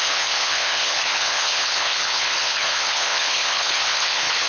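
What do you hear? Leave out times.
Heavy falling water splashing onto wet, mossy rock in a dense, even hiss that stays steady without a break.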